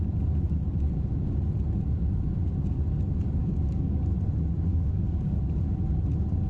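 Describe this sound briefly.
Boeing 747-8i's four GEnx engines at takeoff power during the takeoff roll, heard inside the cabin: a deep, steady rumble with a thin steady whine above it.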